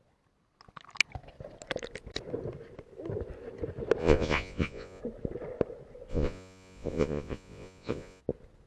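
Water moving against an action camera's waterproof housing underwater: a muffled gurgling rumble with many sharp clicks and knocks, starting about half a second in.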